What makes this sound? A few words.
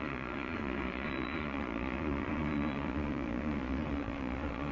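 diesel locomotive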